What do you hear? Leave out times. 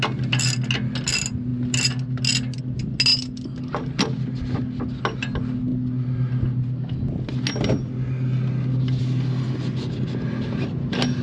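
Hand tools and metal parts under a truck's front suspension.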